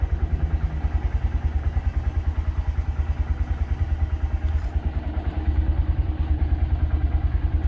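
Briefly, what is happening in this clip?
Motorcycle engine running steadily as the bike is ridden along the road, a deep pulsing rumble.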